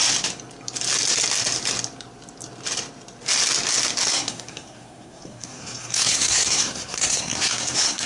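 Paper wrapper crinkling as it is handled and unwrapped, in several bursts with short pauses between.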